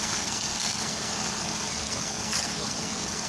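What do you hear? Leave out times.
Wet concrete pouring down a transit mixer truck's steel chute with a steady gritty hiss, over a low steady hum from the truck. A few short sharp clicks break through, about four in all.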